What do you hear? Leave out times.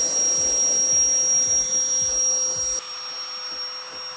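Booster handheld battery-powered turbo jet blower running flat out, a high-pitched whine over a rush of air as it blasts water off a wet car body.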